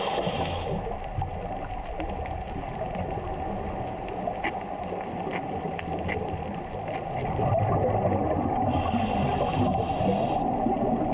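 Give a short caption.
Underwater recording of scuba breathing: gurgling, rumbling bubbles from exhaled breath.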